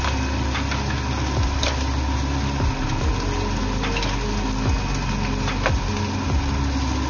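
Mussels sizzling and steaming in a hot pan, with scattered sharp clicks as shells are dropped in and knock against the pan and the spatula.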